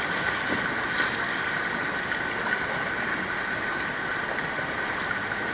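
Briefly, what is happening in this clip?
Steady, faint rush of river water running through a shallow rocky rapid around a kayak, with a couple of faint taps.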